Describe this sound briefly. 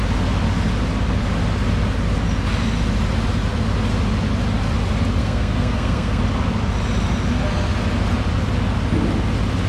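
Steady low mechanical rumble, like engines or machinery running, with a few faint knocks.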